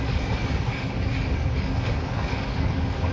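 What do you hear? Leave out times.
A passenger train running on rails.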